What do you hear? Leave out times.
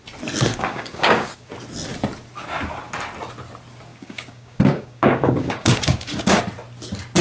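A beagle's paws and claws clicking and thumping on a hardwood floor as it jumps and snaps at a carrot dangling on a string.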